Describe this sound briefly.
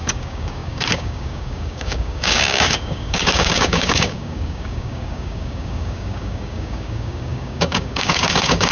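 1925 Remington Model 2 portable typewriter being typed on.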